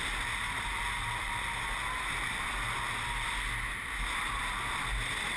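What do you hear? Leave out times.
Steady rush of flight wind over the microphone of a camera mounted on a paraglider's risers.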